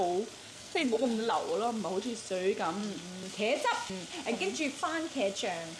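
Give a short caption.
Chicken pieces sizzling as they pan-fry, under two women talking in Cantonese; the talking is the loudest sound.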